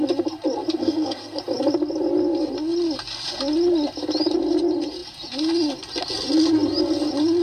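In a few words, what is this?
pigeon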